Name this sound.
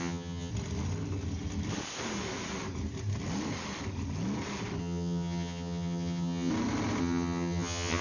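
car engine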